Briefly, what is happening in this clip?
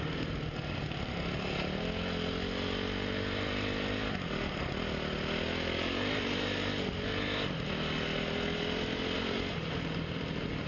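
Honda CRF250X dirt bike's single-cylinder four-stroke engine running under way on a trail, its pitch rising and falling again and again with the throttle and gear changes.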